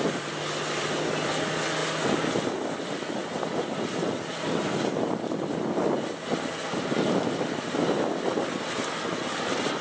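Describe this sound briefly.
Nissan Patrol Y60's turbo-diesel engine running hard at high revs under heavy load as the 4x4 climbs a steep muddy slope, the revs surging and dipping.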